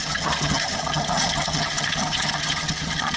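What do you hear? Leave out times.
Underwater sound over a coral reef: a dense, even crackle of fine clicks over a hiss, the typical noise of snapping shrimp.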